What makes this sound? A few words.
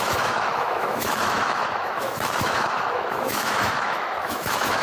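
gunfire-like noise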